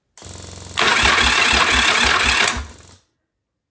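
Yamaha Virago 1000 V-twin being cranked over by its newly installed electric starter motor: a short whir, then nearly two seconds of loud cranking in even pulses that winds down and stops. The engine does not fire, because the spark plug caps are still off, but the cranking shows the new starter and its drive are working.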